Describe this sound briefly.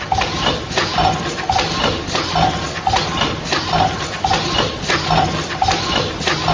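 Automatic two-station paper tray forming machine running at production speed.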